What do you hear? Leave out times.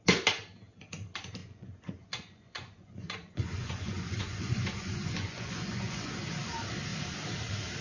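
Hand-cranked apple peeler-corer-slicer. First come a few sharp knocks and clicks as an apple is fitted onto the fork.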